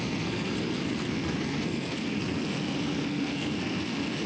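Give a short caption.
Freight train of rail tank wagons passing at speed: loud, steady noise of wheels running on the rails.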